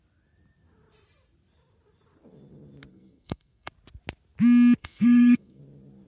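Cats mating: a low, rumbling purr-like growl, a few sharp clicks, then two very loud, short, steady-pitched cries about half a second apart, after which the low rumble returns.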